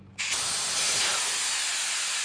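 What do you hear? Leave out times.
Air rushing out of an inflatable stand-up paddle board's opened valve as the board is deflated.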